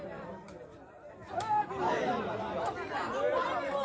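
Crowd of spectators chattering, many voices overlapping and growing louder about one and a half seconds in, with a few faint sharp knocks.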